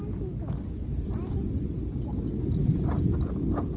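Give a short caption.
Footsteps shuffling over wood-chip mulch and a small hand garden fork scraping it: soft, irregular crunches and knocks.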